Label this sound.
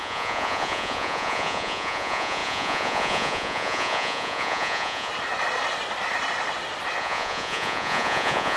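freight train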